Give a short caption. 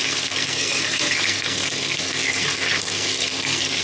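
Pork belly cubes frying in hot oil in a stainless steel pot: a steady sizzle with scattered pops and crackles. Tongs knock and scrape against the pot now and then as the pieces are turned.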